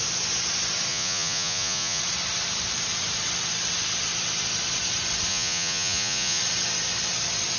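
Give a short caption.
Pressure-washer jet blasting a carpeted minivan floor mat.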